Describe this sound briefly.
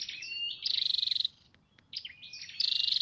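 A red-capped small songbird.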